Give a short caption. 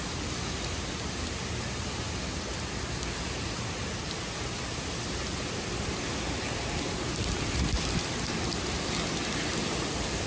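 Hurricane wind and heavy rain: a steady, dense downpour with wind gusts rumbling on the microphone.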